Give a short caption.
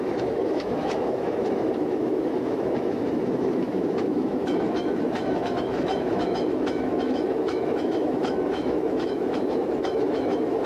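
Interurban tram running along the line, heard from the driver's cab.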